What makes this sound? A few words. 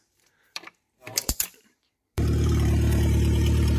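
wrench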